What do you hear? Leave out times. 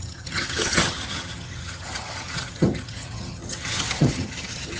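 Plastic packaging wrap crinkling and rustling as it is pulled off and bunched up by hand, irregularly, with a few sharper, louder snaps of the film.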